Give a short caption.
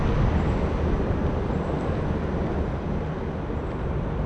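Outdoor street ambience.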